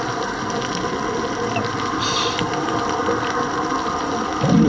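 A scuba diver's regulator breathing, heard underwater: a short hiss of inhalation about two seconds in, then a louder low burst of exhaled bubbles near the end, over a steady underwater background noise.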